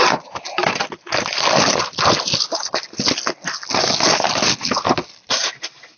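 Shrink-wrapped trading-card hobby box being cut open with a knife and handled: crinkling plastic wrap and light cardboard knocks in irregular bursts that stop about five and a half seconds in.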